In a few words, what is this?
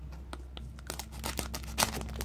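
card pack wrapper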